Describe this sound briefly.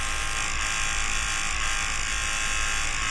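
Electric fan running steadily, an even whir with a faint hum underneath.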